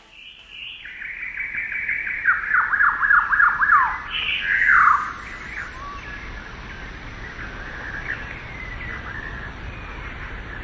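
Forest songbird singing: a rapid run of short descending notes starting about a second in, ending in a louder note that slides downward around five seconds in, then fainter scattered chirps over a faint low rumble.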